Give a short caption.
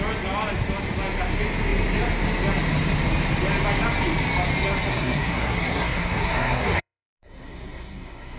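City bus engine running with street noise and people's voices over it.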